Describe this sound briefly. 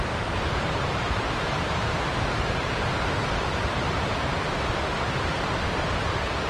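Fast, shallow mountain stream rushing over rocks in riffles: a steady wash of moving water.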